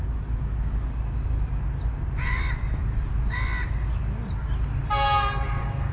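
Two crow caws, then a short blast of a diesel locomotive's horn about four and a half seconds in as the train approaches, over a steady low rumble.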